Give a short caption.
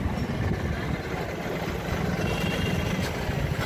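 Outdoor street noise: a steady hum of traffic and passing vehicles with indistinct voices. A few short, high beeping tones come late on.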